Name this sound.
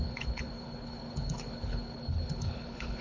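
computer keyboard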